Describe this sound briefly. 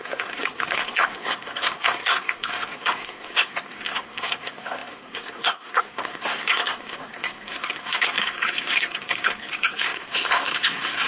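Irregular light clicks, taps and small rattles of hands handling parts around a car door hinge and its newly fitted hinge spring.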